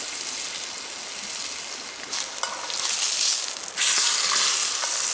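Steak sizzling in a hot cast-iron skillet, a steady hiss. About two and a half seconds in, metal tongs click against the pan as the steak is turned, and the sizzle suddenly gets louder once it lands on its unseared side.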